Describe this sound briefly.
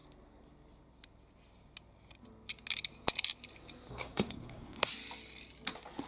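Die-cast pullback toy car handled and rolled on a play mat: a series of short rasping whirrs from its wheels and pullback motor, mixed with sharp clicks as the metal car is set down among others.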